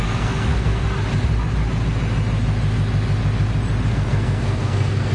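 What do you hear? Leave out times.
Late-1970s Ford F-series pickup rolling slowly past, its engine and exhaust giving a steady low rumble.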